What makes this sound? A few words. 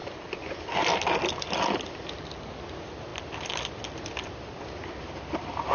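handling noise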